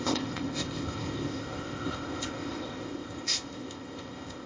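A sharp knock about half a second in, then two short crisp cuts as a kitchen knife slices through a fresh red chili pepper on a plastic cutting board, over a low steady background hum.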